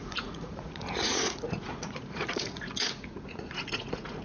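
Close-up eating of curry instant noodles: a wet slurp a little after a second in, then chewing with small wet mouth clicks and one sharp smack near three seconds.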